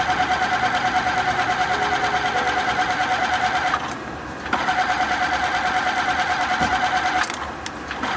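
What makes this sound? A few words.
sewing machine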